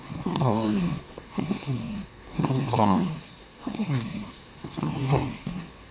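A sleeping five-and-a-half-month-old baby snoring, about one snore a second, each one dropping in pitch.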